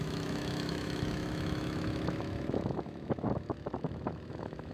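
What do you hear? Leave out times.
A motor vehicle's engine running while it drives over a loose gravel road bed.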